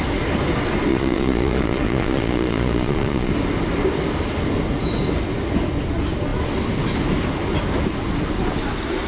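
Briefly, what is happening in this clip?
Adra–Barabhum MEMU electric multiple-unit train running along the track, heard from its open doorway as a loud steady rumble of wheels on rail with air rushing past.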